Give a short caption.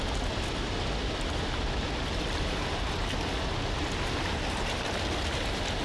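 Steady rush of turbulent river water below a hydroelectric dam, with wind buffeting the microphone.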